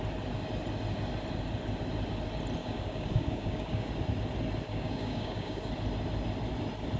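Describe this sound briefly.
A steady machine drone, with a low rumble and a constant hum, like an engine running without change; a couple of faint knocks stand out briefly.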